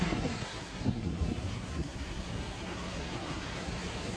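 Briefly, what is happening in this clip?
Ocean surf breaking and washing up a sandy beach, with gusty wind buffeting the microphone.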